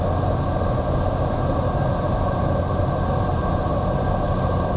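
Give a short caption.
Cirrus SR22's six-cylinder piston engine and propeller, a steady drone heard in the cockpit at reduced approach power, even in pitch and loudness throughout.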